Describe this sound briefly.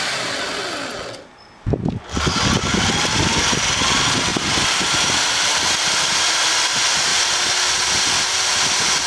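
500-watt electric drill at about 2000 RPM spinning a cardboard scale-model rear axle through its bevel gears, running steadily.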